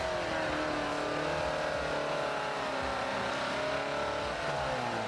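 Lada Niva's engine running at high revs while driving off-road. Its pitch sinks slowly through the middle and rises again near the end.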